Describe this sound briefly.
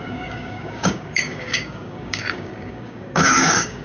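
Metal spoon clinking and scraping against a stainless steel pot as butter is scooped off the block into it: a few sharp clicks.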